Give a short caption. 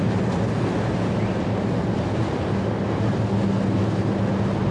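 Red Funnel vehicle ferry Red Falcon's diesel engines humming steadily at a low pitch as she comes in to berth, with wind rushing across the microphone.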